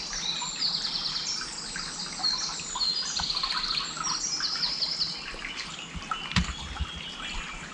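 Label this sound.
songbird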